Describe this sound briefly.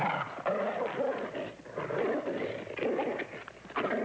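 Two grizzly bears fighting, growling continuously in rough, uneven bursts.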